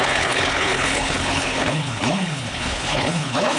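2004 Suzuki GSX-R750's inline-four engine on its stock exhaust, idling steadily, then revved in about three quick blips from about halfway through, each rising and falling in pitch. The engine runs cleanly and sounds very good.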